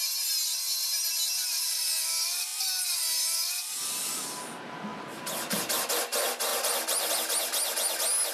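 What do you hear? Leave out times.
Electric drill with a hole saw cutting into the steel shell of a tank.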